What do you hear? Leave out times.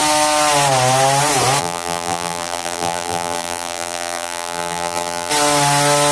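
A two-stroke chainsaw running at high revs while cutting through the limbs of a fallen tree, its engine pitch dipping and recovering as the chain loads in the wood.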